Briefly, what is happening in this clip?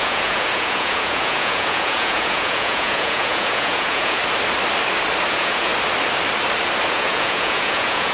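Heavy rain falling steadily on mango, papaya and other trees: an even hiss with no single drops or other sounds standing out.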